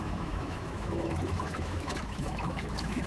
East Pier, Whitby, UK - Breakwater cistern ...
Breakwater cistern ... East Pier Whitby ... open lavalier mics clipped to sandwich box ... small pool between boulders filling up and emptying with a different rhythm to the tide ...